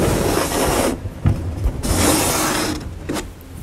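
Two stretches of rubbing and rustling, about a second each, one at the start and one about two seconds in, with a few light knocks between: hands and clothing brushing close to the microphone.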